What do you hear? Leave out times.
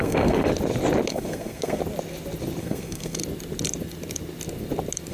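Gloved hands strapping boots into snowboard bindings: irregular rustling and scraping of gloves, straps and boots against the board and snow.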